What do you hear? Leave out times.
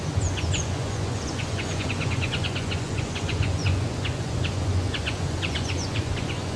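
Steady wind in the trees, with small birds chirping now and then over it.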